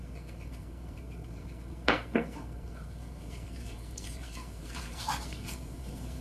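A kitchen knife set down on a plastic cutting board, giving two sharp knocks about one and a half seconds in, then faint wet sounds of a sponge being lifted and wrung out over a steel bowl of water.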